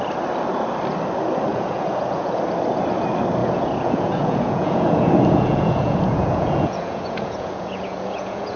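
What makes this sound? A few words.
golf club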